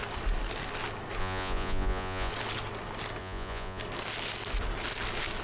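Foil and paper burger wrappers crinkling in soft, irregular rustles as they are unwrapped, with a few dull low knocks.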